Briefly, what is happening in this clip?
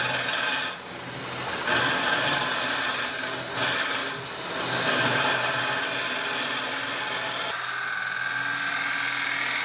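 Negative rake scraper cutting the inside of a spinning bowl on a wood lathe: a steady, rough scraping of shavings coming off the wood, over the low hum of the lathe.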